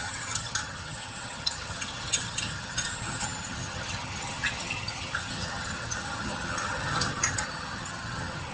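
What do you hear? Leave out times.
Sausages wrapped in white bread, on bamboo skewers, deep-frying in hot oil in a pot: steady sizzling and bubbling with scattered light clicks.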